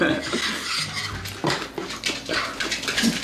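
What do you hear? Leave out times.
Table eating sounds: chopsticks and spoons clicking and knocking against plates and bowls, with chewing.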